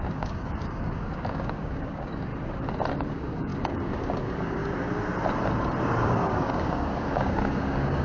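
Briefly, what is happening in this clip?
Wind noise on the microphone of a camera mounted on a moving bicycle.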